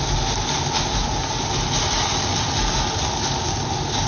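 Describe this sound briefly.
Sliced onions and bell peppers sizzling steadily in a hot stainless sauté pan as they brown, with a few light clicks of tongs against the pan.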